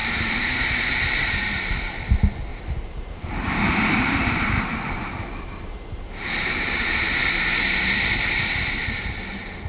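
Slow, deep breaths in and out, close to a handheld microphone, each lasting a few seconds with short pauses between: a guided deep-breathing exercise.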